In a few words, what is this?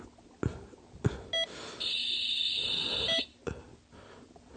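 patient monitor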